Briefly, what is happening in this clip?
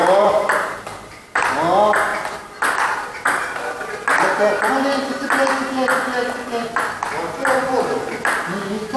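Table-tennis rally.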